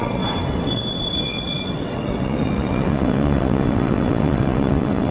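Several high-pitched squealing tones from a Shinkansen train's wheels on the rails, fading out about three seconds in and leaving a steady low rumble.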